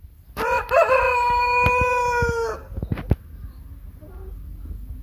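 A rooster crowing once: a single crow of about two seconds that holds a steady pitch and stops abruptly, followed by a few sharp clicks.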